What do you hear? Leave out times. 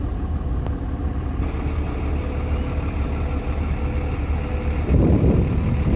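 Vehicle engine idling steadily.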